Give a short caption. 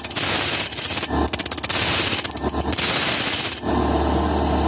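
Gemstone in a dop being ground on the spinning metal lap of a faceting machine: a harsh scraping hiss that starts and stops several times as the stone is set down and lifted.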